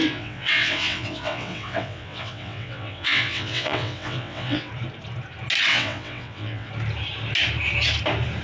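Steel spoon stirring vegetables and meat in an aluminium pressure cooker, knocking against the pot several times, over a steady low hum.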